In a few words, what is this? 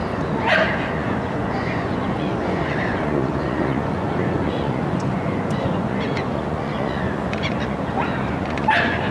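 dog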